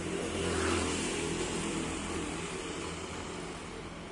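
A motor vehicle's engine running, growing louder to a peak about a second in and then slowly fading away.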